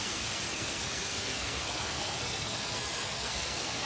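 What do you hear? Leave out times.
Steady, even rush of water from a waterfall's cascades.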